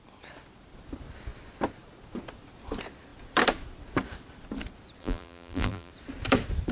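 Footsteps of a person walking on dry leaves and wooden boardwalk planks, a step about every half second, with two louder steps about three and a half seconds in and near the end.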